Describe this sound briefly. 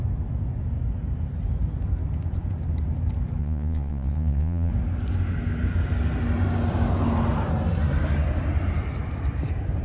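Hair-cutting scissors snipping hair held over a comb, a run of short sharp clicks, over a steady high, rapidly pulsing insect trill and a low background rumble.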